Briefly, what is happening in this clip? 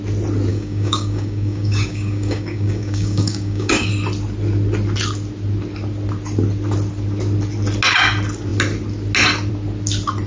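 Cutlery clinking against a dish during eating, in scattered sharp clicks.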